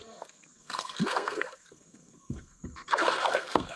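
Hooked smallmouth bass thrashing and splashing at the surface beside a kayak, in two bursts, the louder and longer one near the end.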